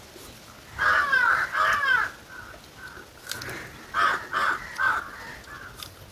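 A crow cawing: two harsh caws about a second in, then a run of three more about four seconds in.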